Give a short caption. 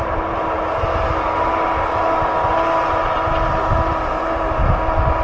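Tractor's diesel engine running steadily under load, pulling a disc harrow through tilled soil, with an even, unchanging drone.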